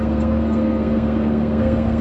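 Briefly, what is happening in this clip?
Hyundai excavator's diesel engine running steadily with a constant hum, heard from inside the cab while the bucket grades soil.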